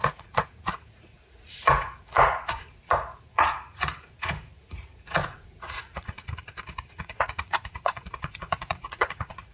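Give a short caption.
Knife chopping green chillies on a wooden cutting board. A quick run of strokes comes first.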